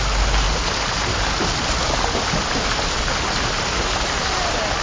Ambience recording of a summer day in a city park near the fountain. Recorded with Sony PCM-D100.
województwo wielkopolskie, Polska, 19 July 2021, 15:10